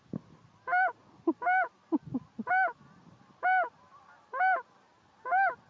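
Canada geese honking: six loud honks about a second apart, each rising then falling in pitch, with fainter calls between them.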